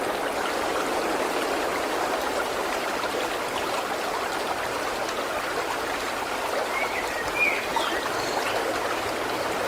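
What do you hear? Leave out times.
Shallow, rocky forest stream rushing over stones: a steady, even rush of water.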